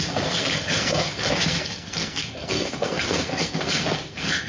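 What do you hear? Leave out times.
Rustling and light clattering of objects being handled.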